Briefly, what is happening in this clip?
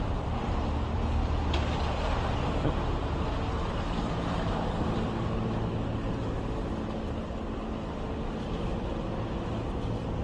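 Wind on the microphone over the steady, even drone of an engine, with several low tones held throughout.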